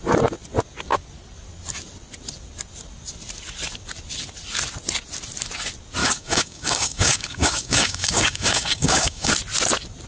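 Pink clear glossy slime with glitter mixed in, squeezed and kneaded by hand, giving sticky clicks and pops. A few come near the start; a fast, louder run of them follows in the second half.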